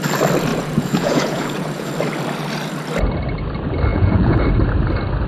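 Wind rushing on the microphone over water splashing, as a hooked snook thrashes at the pond surface close to the bank. About halfway through, the sound turns suddenly duller and more rumbling.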